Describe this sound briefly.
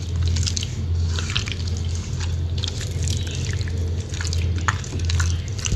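Wet squelching and small irregular smacks of a hand working a thick spice-and-cream marinade into raw chicken pieces on a plate, with a low steady hum underneath.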